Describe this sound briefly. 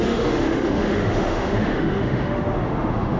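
Busy city street ambience.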